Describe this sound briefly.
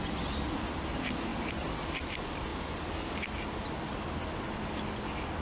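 Outdoor riverside ambience: a steady wind rush on the microphone.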